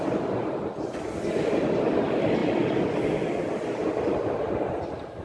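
A congregation reading a psalm verse aloud together in Batak: many voices blended into one indistinct murmur, trailing off about four and a half seconds in.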